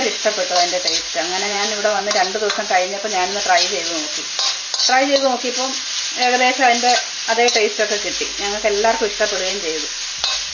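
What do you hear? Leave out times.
A metal spoon stirring and scraping chopped beetroot frying in a wide metal pan, in repeated strokes, many with a pitched scraping squeal, over a steady sizzle.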